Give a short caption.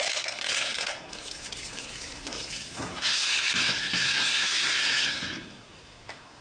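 Rusty cast-iron clothes-iron parts scrubbed by hand with a stiff brush, in bursts of quick back-and-forth strokes. Some of the scrubbing is on the wet, rust-covered soleplate.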